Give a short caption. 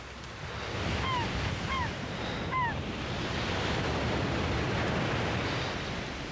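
Sea surf on a rocky shore, swelling and easing.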